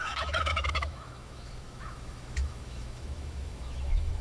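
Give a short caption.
A jake wild turkey gobbling at the decoys.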